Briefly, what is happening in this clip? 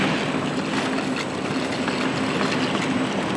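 Porsche Taycan turning its wheels on a roller test stand: a steady mechanical hum with a held low tone.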